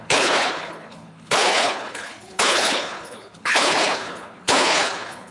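Handgun shots fired at a steady pace of about one a second, each a sharp crack that trails off in a long echo.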